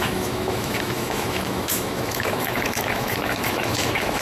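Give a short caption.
Young American Bully licking and mouthing carrot baby food off a plastic toy spoon: a run of quick small clicks and smacks of tongue and mouth.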